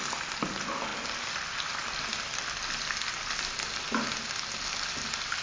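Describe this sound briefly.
Green beans, sliced onion, garlic and black olives sizzling steadily in olive oil in a nonstick frying pan, with a wooden spatula stirring and knocking against the pan several times.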